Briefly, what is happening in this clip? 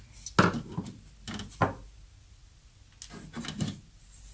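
Irregular clicks, taps and light knocks of hands working inside a sheet-metal rack-mount power-supply chassis, handling and loosening the perforated-cage 12 V switching power-supply module.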